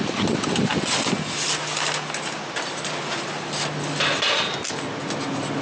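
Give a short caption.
Paper towel rubbing along the oily steel blade of a 100-foot tape measure, with scattered light clicks and rattles as the thin blade shifts on a ribbed plastic surface.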